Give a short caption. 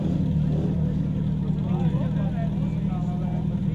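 Portable fire pump engine running steadily at high revs.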